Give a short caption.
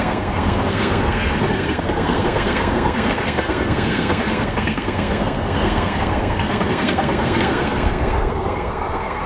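Indian Railways express train hauled by an electric locomotive passing at speed.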